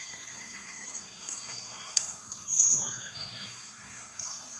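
Birds chirping in short high notes over a faint steady hiss, the loudest note about three seconds in, with one sharp click just after two seconds.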